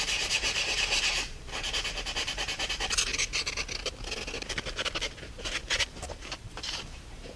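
Quick, repeated scraping strokes of a hand file and sandpaper along the snipped edge of a thin steel clock hand, smoothing the cut edge. The strokes pause briefly about a second in and grow sparser and more uneven toward the end.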